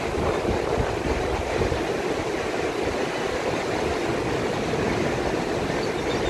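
Steady wash of surf breaking on a sandy beach, with light wind rumble on the microphone near the start.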